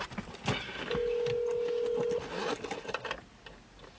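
A phone's ringback tone: one steady tone a bit over a second long as an outgoing call rings, with light taps and rustling around it.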